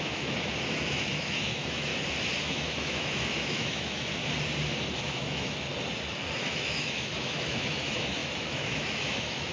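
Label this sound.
freight train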